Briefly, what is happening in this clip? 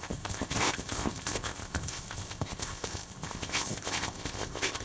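German Shorthaired Pointer puppies' claws clicking and scrabbling on a hard floor.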